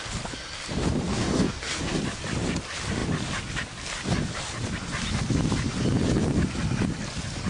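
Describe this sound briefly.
Footsteps swishing through tall grass.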